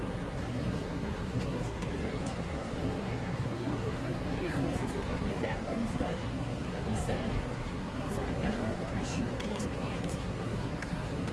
neoscenes: sitting by the bridge
CO, USA, 25 September